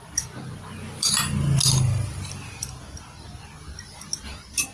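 Metal chopsticks clicking and clinking against ceramic bowls while cucumber strips are laid on the noodles: scattered light taps, the loudest pair and single click about one to two seconds in.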